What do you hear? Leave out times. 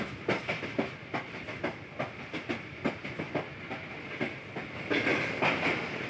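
Wheels of a moving passenger train clattering on the track, heard aboard.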